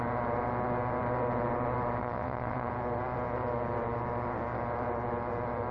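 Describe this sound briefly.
Tiny model-car engine running at a steady speed under load on a homemade dynamometer, a continuous even buzz.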